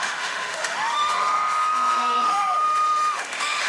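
Studio audience cheering and applauding, with one long, high-pitched whoop held for about two seconds in the middle.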